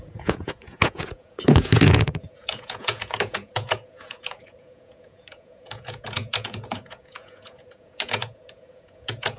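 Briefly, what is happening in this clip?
Typing on a computer keyboard in several short bursts of keystrokes, with a faint steady hum underneath.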